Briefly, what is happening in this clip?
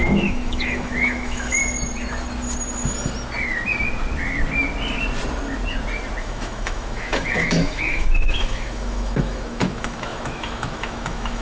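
Small birds chirping and singing in short repeated phrases, with a few sharp knocks and taps from the plywood wall panel being handled, over a low steady hum.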